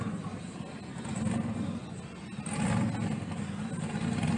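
Tuned Chevy Camaro's engine running loud and heavy, growing louder again about three seconds in.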